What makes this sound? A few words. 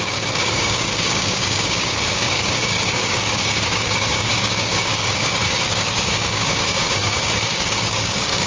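dragster engine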